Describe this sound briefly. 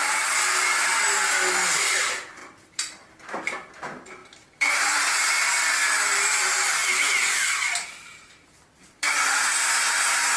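Handheld circular saw cutting out a 2x12 wooden stair stringer.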